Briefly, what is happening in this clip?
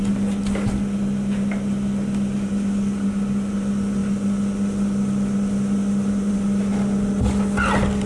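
A steady low hum from a running appliance or motor, with a few sharp knocks and taps from the wooden bread board and rolling pin as the kesra dough is handled.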